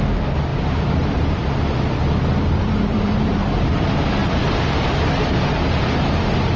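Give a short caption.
Chao Phraya express boat under way: its diesel engine drones steadily under the rush of water and wind on the microphone.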